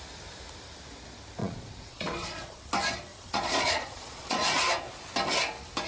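Metal spatula scraping across a flat-top griddle, turning boiled tortellini in about seven quick strokes, over a faint sizzle from the wet pasta steaming on the hot surface.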